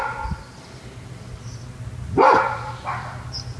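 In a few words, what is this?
dog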